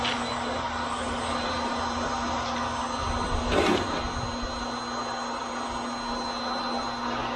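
Electric cement mixer running with a steady motor hum. A single thump about three and a half seconds in.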